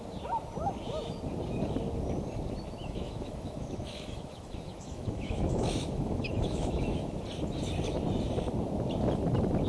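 Steady rumbling wind noise on an outdoor nest microphone, with faint scattered songbird chirps above it and a few short rising peeps in the first second or so.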